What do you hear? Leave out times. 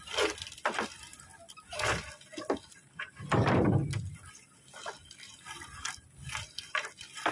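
Seawater dripping and splashing off a wet monofilament fishing net as it is hauled hand over hand into a small boat, in many irregular small patters.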